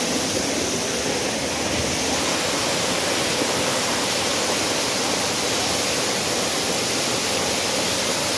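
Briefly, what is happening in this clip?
Waterfall heard from right beside its falling curtain: a steady rush of water pouring down onto rock.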